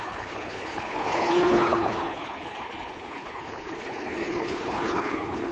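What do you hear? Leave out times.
Road traffic on a busy city street: several cars drive past one after another, each swelling and fading.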